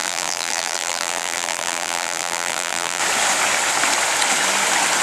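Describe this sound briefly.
Shallow creek running steadily over riffles, an even rushing of water.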